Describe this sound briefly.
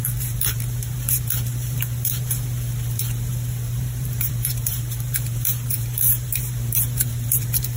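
Narrow strip of origami paper being folded in half lengthwise and creased between fingertips: scattered faint paper crackles and ticks over a steady low hum.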